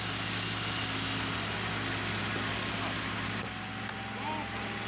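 A football struck hard and gathered into a goalkeeper's gloves, two sharp thuds about half a second apart, over a steady low engine drone.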